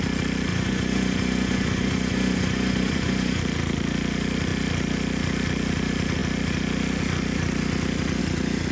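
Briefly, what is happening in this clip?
The Talon 150 go-kart's 150 cc engine idling steadily, running again on a new carburettor and ignition system.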